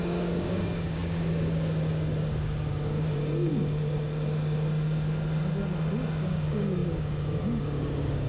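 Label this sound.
motorcycle engine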